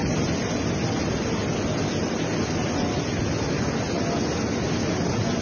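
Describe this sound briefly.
Typhoon wind and driving rain.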